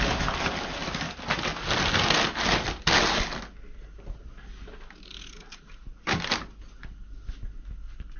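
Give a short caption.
Kitchen handling sounds.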